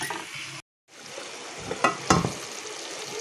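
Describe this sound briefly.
A spatula scrapes and stirs chicken pieces frying in a metal pot, with clicks and scrapes over a sizzle.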